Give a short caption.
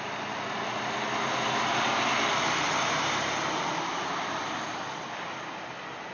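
Fire engines responding.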